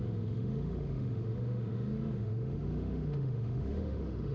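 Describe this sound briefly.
Polaris RZR side-by-side engine running at low revs while crawling over rocks.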